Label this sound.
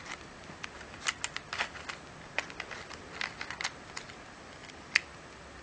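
key ring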